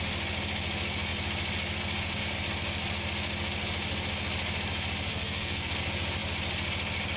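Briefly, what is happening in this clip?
Vertical band sawmill running steadily, its blade sawing lengthwise through a teak log.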